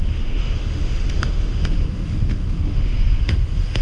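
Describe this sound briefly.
A steady low rumble with no speech.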